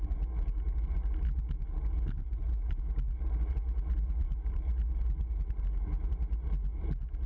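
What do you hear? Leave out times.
Wind buffeting a GoPro Hero 3's microphone while riding a road bicycle: a steady, loud low rumble, with scattered small clicks through it.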